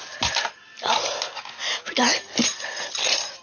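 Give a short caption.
Objects being handled close to the microphone: irregular clicks and knocks with rustling between them.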